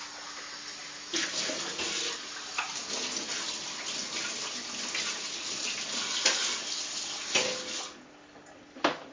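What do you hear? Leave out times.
Dishes clinking and knocking at a kitchen sink.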